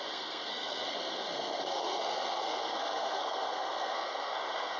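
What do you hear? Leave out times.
Sea waves breaking and washing up a pebble beach: a steady surf hiss.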